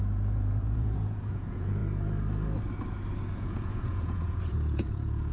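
Gas golf cart's small engine running under load as the cart pushes through fresh snow, its note shifting a few times, with one sharp click about four and a half seconds in.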